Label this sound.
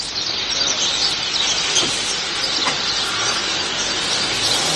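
truck engine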